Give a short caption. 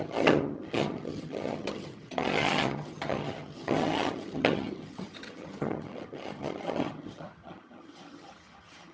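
Round sheet-metal bypass duct and elbow sections scraping and rattling as they are twisted and pushed together onto their collars. The scraping comes in irregular bursts.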